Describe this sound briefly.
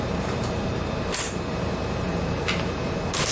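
Small hard puzzle pieces tapping and clicking on a wooden tabletop as they are set down and moved: about a dozen irregular taps, some in quick pairs, over a steady low room hum.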